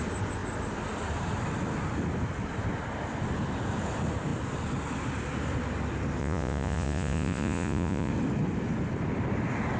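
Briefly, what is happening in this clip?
Finnair ATR 72-500's twin turboprop engines and propellers on landing approach, a loud steady drone.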